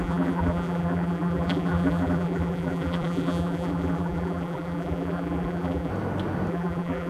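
Steady low drone of diesel heavy equipment, a bulldozer and drill rigs working a surface mine, with a few faint high clicks.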